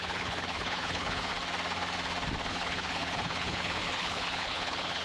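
Robinson R22 helicopter's piston engine and rotors running steadily, heard from inside the cockpit: a constant drone with a steady low hum beneath it.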